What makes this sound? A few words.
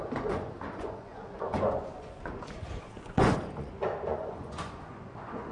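bowling ball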